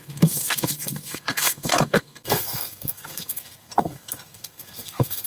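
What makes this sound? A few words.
cloth rubbing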